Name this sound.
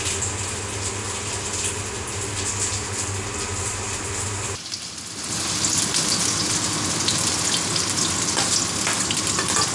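frying food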